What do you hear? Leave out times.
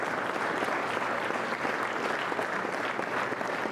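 A standing congregation applauding, a steady, dense clapping.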